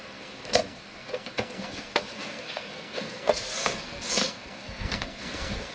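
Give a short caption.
Parts of an Epson LX-310 dot-matrix printer being handled and worked back into place by hand: irregular plastic clicks, knocks and a few short scrapes.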